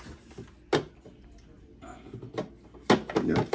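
Plastic ice maker tray being slid onto its mounting screws in a refrigerator's ice maker box: a few sharp plastic clicks and knocks, then a denser clatter of handling near the end.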